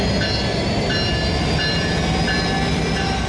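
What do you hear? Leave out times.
Diesel freight locomotive running close by, its engine rumbling steadily with a whine that slowly rises and falls, while its bell rings in a steady rhythm.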